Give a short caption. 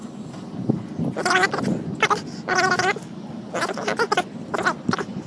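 Dog whining.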